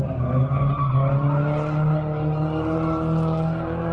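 A car doing donuts: its engine held at steady high revs while the tyres squeal and skid on the pavement.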